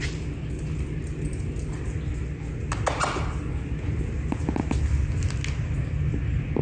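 Dogs' toenails clicking lightly on a ceramic tile floor as they walk about: scattered faint ticks, with two sharper clicks about three seconds in and a few more near the end.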